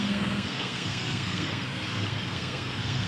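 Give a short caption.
Steady hiss and low hum: the noise floor of an old tape recording of a lecture hall, with no distinct sound event.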